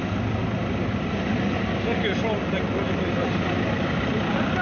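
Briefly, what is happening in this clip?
Outdoor street noise with a steady low hum from a car engine running at idle.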